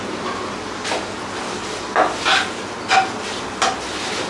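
Spatula stirring and scraping minced chicken around a non-stick kadai, a few short scraping strokes in the second half over a faint steady hiss.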